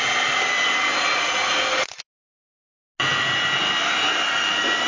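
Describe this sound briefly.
Electric hand mixer running steadily with a high whine, its beaters whisking fritter batter in a plastic bowl.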